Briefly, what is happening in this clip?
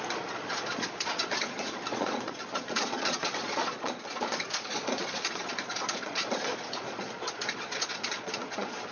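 Ride noise aboard an open tourist road train: the towing tractor's engine running under a steady rattle and clicking from the carriages moving over the road.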